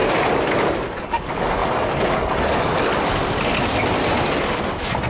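A road train driving past close by: a steady rumble of the truck and its trailers, with many rattling knocks and clanks from the trailers throughout.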